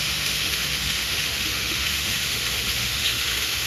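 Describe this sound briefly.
American alligators bellowing in mating season.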